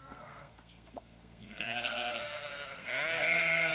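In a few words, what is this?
sheep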